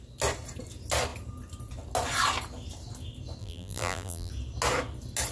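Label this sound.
spoon and pot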